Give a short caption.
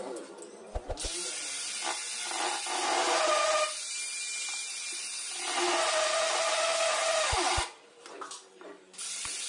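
Electric angle grinder with a diamond disc running and cutting into a stone countertop: a loud grinding hiss with a steady motor whine.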